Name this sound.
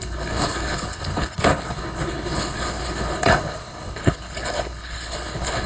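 clicks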